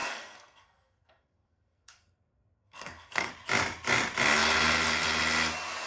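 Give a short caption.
Cordless SDS Plus rotary hammer drilling into a wall in three runs.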